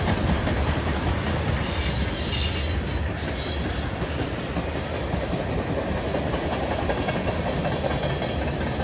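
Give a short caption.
Freight cars rolling past: a steady rumble of steel wheels on rail with the clickety-clack of wheels over rail joints, growing gradually louder.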